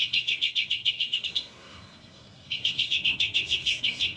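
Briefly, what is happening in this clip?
A caged young pied triller (kapas tembak) singing.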